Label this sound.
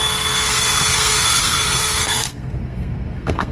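drill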